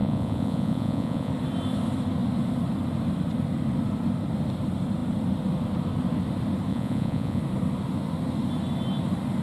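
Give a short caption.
John Deere combine harvester running steadily while cutting wheat and unloading into a tractor-drawn grain cart alongside, a dense low engine and machinery drone.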